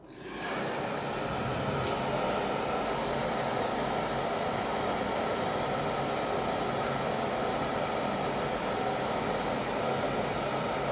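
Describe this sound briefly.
Hair dryer blowing steadily, drying wet watercolour paint on paper.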